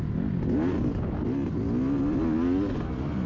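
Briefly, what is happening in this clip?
Single-cylinder two-stroke engine of a 2021 Yamaha YZ250 with a Scalvini expansion-chamber pipe, revved hard and shifted while racing, its pitch rising and falling again and again as the throttle opens and closes, with a few sharp knocks from the bike.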